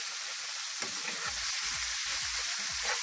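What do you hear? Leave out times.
Saltfish, onions, tomatoes and sweet peppers sizzling in oil in a wide pan.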